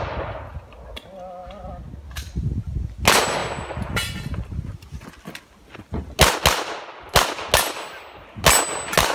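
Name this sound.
pistol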